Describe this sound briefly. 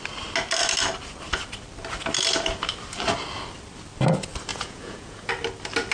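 Ratchet wrench clicking and hand tools clinking on engine metal while the alternator mounting bolts are undone. Scattered short clicks and knocks with quiet gaps between.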